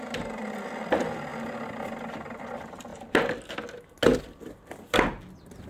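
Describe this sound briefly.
Handheld circular saw cutting through a large sheet panel in two long passes with a short break between them, its whine rising and falling under load.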